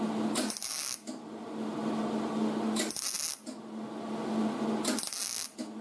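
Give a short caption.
MIG welder laying a row of short spot welds along a butt joint in thin auto body sheet metal.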